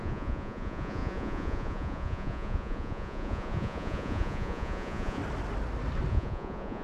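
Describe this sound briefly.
Small waves washing onto a sandy beach, with wind buffeting the microphone.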